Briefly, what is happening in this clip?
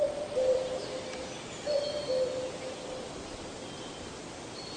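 Forest birdsong: small birds give high chirps and whistles throughout.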